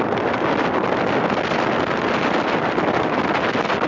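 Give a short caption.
Steady rushing wind noise on the microphone aboard a sightseeing boat on open water, with the boat and water noise blended into an even hiss.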